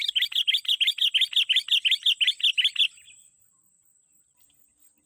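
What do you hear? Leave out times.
Sooty-headed bulbul calling.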